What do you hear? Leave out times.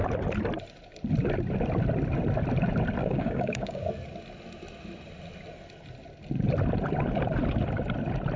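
Scuba regulator breathing heard underwater.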